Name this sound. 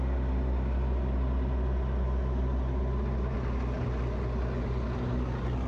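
tractor engine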